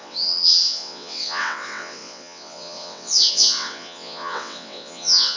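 Male oriental magpie-robin singing: a string of loud, clear whistled notes with short pauses between them, several sliding quickly downward in pitch.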